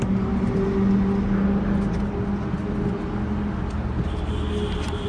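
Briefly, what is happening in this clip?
Steady motor-vehicle noise: a low engine hum with traffic, scattered with a few light clicks.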